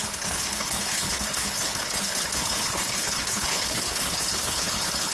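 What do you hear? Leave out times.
The freshly rebuilt 500cc side-valve flat-twin engine of a 1920s BMW R42 motorcycle, running steadily at a fast idle on its first outings after decades standing.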